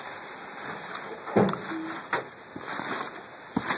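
A few faint soft thumps from a backyard trampoline mat as a person bounces and does a backflip on it, one about one and a half seconds in and a couple near the end, over a quiet hiss.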